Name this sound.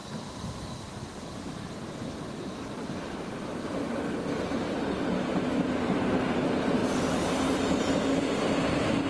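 train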